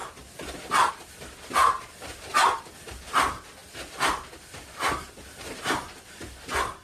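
A man's short, forceful breaths out, about nine in a row at an even pace a little under one a second, in time with fast judo footwork steps and turns.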